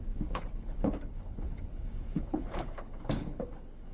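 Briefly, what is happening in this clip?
Footsteps and light knocks on a wooden floor as people walk through the house, over a low steady hum.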